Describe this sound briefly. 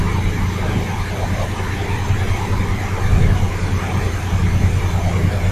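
Steady low droning hum with an even hiss of background noise.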